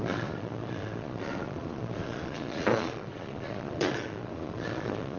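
A person doing burpees: thuds of hands, body and feet hitting the floor, the two loudest about two and a half seconds in and a second later, over a steady low hum.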